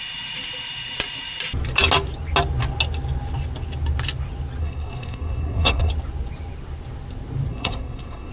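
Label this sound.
metal handling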